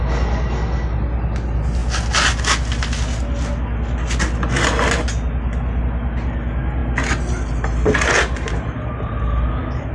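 Metal clinks and scrapes from the steel base plate of a homemade angle-grinder circular saw being handled and shifted on a table, the grinder not running. They come in several short bursts, the loudest about three quarters of the way through.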